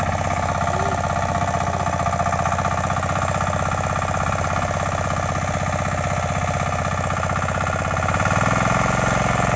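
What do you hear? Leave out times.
KisanKraft 9 HP diesel power weeder's single-cylinder engine running steadily while its plough attachment turns the soil.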